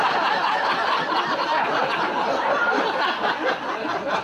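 Audience laughing at a punchline, loudest at first and slowly dying down.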